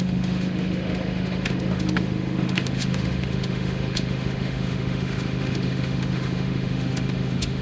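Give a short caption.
Steady low mechanical hum of unchanging pitch, with scattered light clicks and taps over it.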